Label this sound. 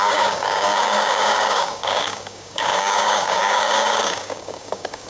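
food chopper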